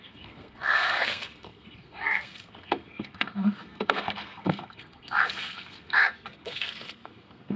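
Water splashing as it is poured onto plants and soil in a garden bed, in several separate splashes.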